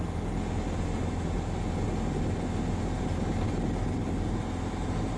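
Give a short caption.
Light aircraft engine and propeller running steadily at low power during line-up on the runway, heard from inside the cockpit.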